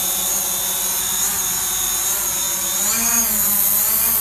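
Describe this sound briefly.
DJI Mavic Pro quadcopter's propellers whining steadily.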